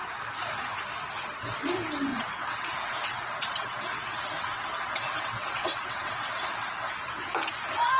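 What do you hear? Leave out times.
A spatula stirring pork, potatoes and cabbage in a wok of simmering pochero sauce: wet sloshing with occasional clicks of the spatula against the pan. Faint voices come and go in the background.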